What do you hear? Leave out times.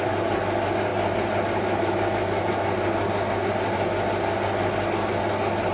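Small metal lathe running steadily with its motor and spindle humming, turning a brass rod in a four-jaw chuck.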